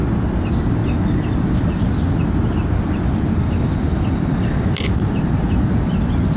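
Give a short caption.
Outdoor ambience.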